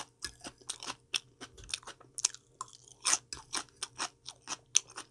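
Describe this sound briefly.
A person chewing crunchy salad vegetables and fruit.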